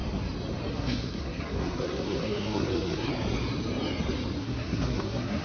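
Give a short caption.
Double-stack intermodal freight train's well cars rolling past close by.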